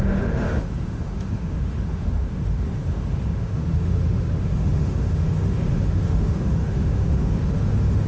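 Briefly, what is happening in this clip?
Steady low rumble of a moving car's engine and road noise, heard from inside the car.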